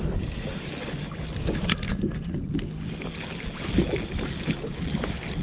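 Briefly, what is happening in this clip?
Sea water lapping and slapping against the hull of a Galaxy Alborán FX2 fishing kayak, with a steady rumble of wind on the microphone and scattered short knocks.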